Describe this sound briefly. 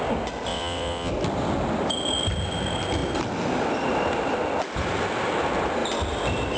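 Badminton rally in a sports hall: athletic shoes squeaking briefly on the wooden floor and sharp racket strikes on the shuttlecock, over a din of voices echoing in the hall.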